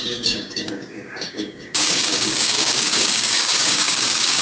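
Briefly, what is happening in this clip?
Thin wire trivet clinking lightly against the inside of an enamelled cast-iron pot, a few small metallic ticks.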